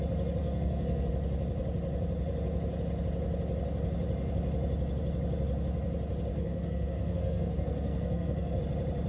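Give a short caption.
A fishing boat's engine running steadily, an even low drone that does not change.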